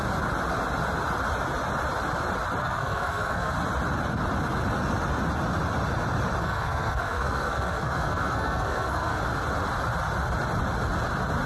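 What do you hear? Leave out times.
A waterfall dropping in two steps over rock into a shallow pool: a steady rushing noise that holds an even level throughout.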